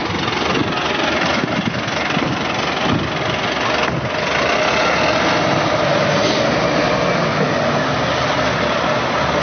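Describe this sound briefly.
Fire engine's diesel engine running close by.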